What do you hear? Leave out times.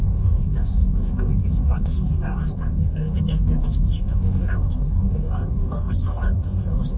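Steady low road and engine rumble inside a moving car's cabin, with a man talking over it.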